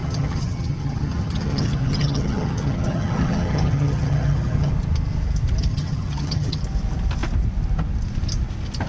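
Orange-battered balls deep-frying in a pan of hot oil, with many short crackles. A loud low rumble runs underneath and fades near the end.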